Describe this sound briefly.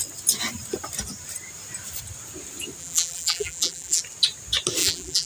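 Cow being milked by hand.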